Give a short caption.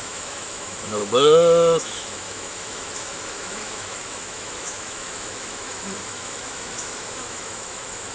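Honey bees buzzing steadily around open hive boxes.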